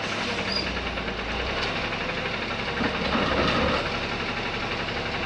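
Garbage truck's engine idling steadily, with a short clatter of plastic wheeled trash carts being knocked and rolled about three seconds in.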